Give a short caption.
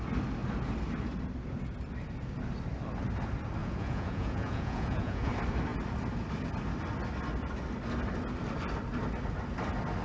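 A freight train of empty car-transport wagons rolling past: steady noise of steel wheels running on the rails, with faint clicks through it.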